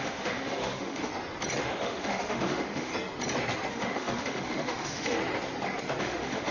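Chain-making machine running, with steel chain links clattering continuously as the chain is fed along the machine bed.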